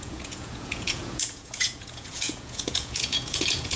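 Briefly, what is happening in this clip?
Irregular light metallic clicks, ticks and scraping as the conical front retainer of a Schneider Xenon 50mm f/1.9 lens is unscrewed by hand with a friction tool, metal parts shifting against each other.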